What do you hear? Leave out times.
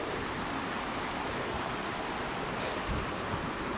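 Small woodland stream cascading down a rocky, mossy slope: a steady rush of water, with a few soft low thumps.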